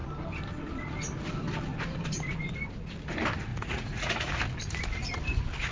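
Long green leaves rustling and crackling as they are handled and woven on the ground, the crackles getting busier and louder about halfway through. Birds chirp faintly now and then.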